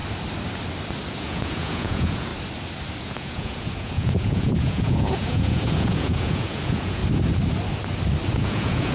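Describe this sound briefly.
Wind rumbling on the microphone over a steady outdoor noise haze.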